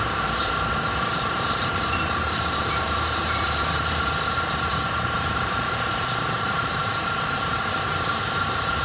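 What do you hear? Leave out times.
Airbrush spraying pink paint: a steady hiss of compressed air that swells and eases slightly as the trigger is worked, over a constant low hum.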